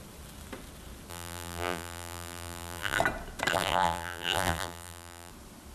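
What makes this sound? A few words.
kitchenware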